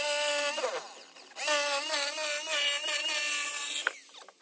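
Electric drill running in bursts: its motor whine runs for under a second and slides down in pitch as the trigger is let go. It then runs again for about two and a half seconds with its pitch wavering, spins down again, and starts a third time near the end.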